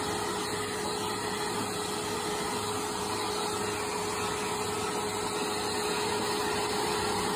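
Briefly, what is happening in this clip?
Hair dryer blowing steadily.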